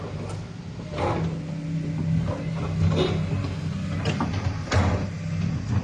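Hyundai R220LC-9S crawler excavator's diesel engine running steadily while the boom, arm and bucket are worked, with several sharp clunks and knocks from the moving arm and bucket.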